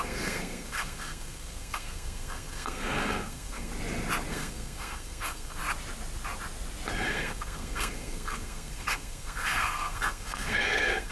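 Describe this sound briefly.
Fineliner pen scratching faintly across paper in short, irregular strokes, with small pauses between them.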